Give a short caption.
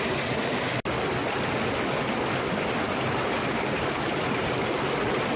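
Shallow river running over rocks and stones, a steady rushing babble that continues through the whole stretch.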